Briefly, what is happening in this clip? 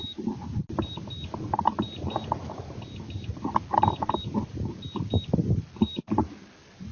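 DJI Phantom 3 remote controller beeping in short high double beeps, repeated steadily, its warning while the drone returns home and lands. Irregular rustling and knocks sound underneath.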